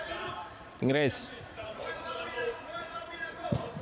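A football being kicked and bouncing on artificial turf in a large, echoing indoor football hall, with one sharp kick near the end, under the faint calls of players.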